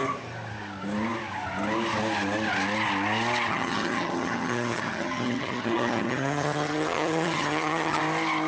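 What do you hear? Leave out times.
Car engine revved hard, its note climbing and dropping again and again, with tyre squeal and skidding as the car slides around cones.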